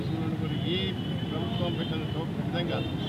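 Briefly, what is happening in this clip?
A man speaking in Telugu over a steady background of street noise.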